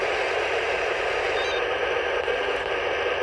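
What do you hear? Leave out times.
1:16 scale radio-controlled tank model running: a steady, tinny mechanical noise from its drive and sound unit.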